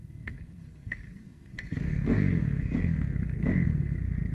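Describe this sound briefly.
A 2009 Kawasaki KX250F's four-stroke single-cylinder engine idling, with a few sharp clicks.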